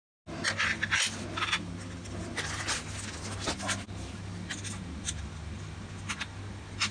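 Small hard clicks and clinks of screws and parts being handled on an RC monster truck's chassis while a front chassis brace is fitted. A cluster of sharp clicks about a second in is the loudest, followed by scattered light ticks and a brief rustle near the end.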